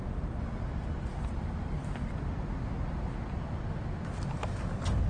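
Steady low rumbling noise, with a few short sharp clicks and a brief louder surge about five seconds in.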